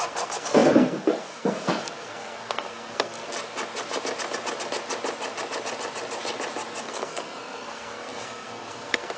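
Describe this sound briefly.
Hand socket ratchet clicking in rapid runs as it turns the fender-liner fasteners at the wheel well.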